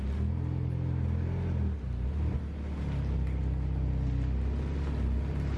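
Mitsubishi Lancer Evolution X's turbocharged 2.0-litre four-cylinder engine running at low revs as the car creeps slowly forward, its drone rising and falling a little with the throttle.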